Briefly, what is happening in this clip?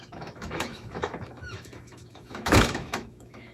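A mini basketball knocking against an over-the-door hoop's backboard and the door, and bouncing, in scattered thuds.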